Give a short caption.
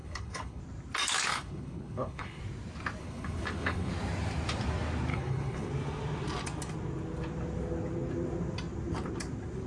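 Small metal clinks and taps of a bolt and Allen key being worked through a motorcycle muffler's mounting bracket.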